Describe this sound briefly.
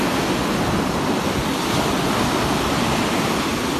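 Ocean surf: small waves breaking and washing up onto a sandy beach, a continuous rush of foam that swells and eases as each wave breaks and runs in.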